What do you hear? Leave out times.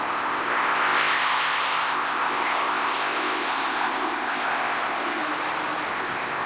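Steady road noise from a convoy of tow trucks, pickups and cars driving past on a highway: engines and tyres on the pavement.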